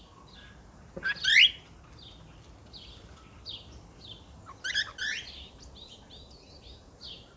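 Cockatiels chirping: a steady run of short, high chirps, with two louder rising calls, one about a second in and one about four and a half seconds in.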